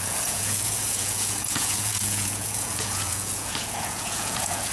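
Dry leaf litter and twigs crackling and snapping under the tyres of RC scale crawlers, with scattered clicks over a steady low hum.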